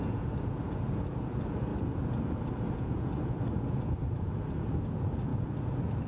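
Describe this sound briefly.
Steady road noise of a car driving on dry pavement, tyre and engine hum heard from inside the cabin.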